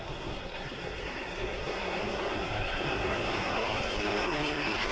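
A motor vehicle engine running, its pitch rising steadily through the second half as it speeds up.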